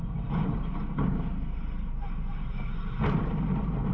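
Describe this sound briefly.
Garbage truck running, heard from inside its rear hopper: a steady engine rumble with scattered knocks and rattles.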